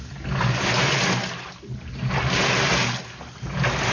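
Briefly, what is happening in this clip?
LG Turbodrum direct-drive top-loading washer agitating its wash load.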